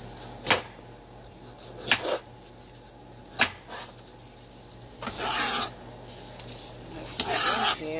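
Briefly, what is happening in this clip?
Chef's knife slicing a cucumber into rounds on a plastic cutting board.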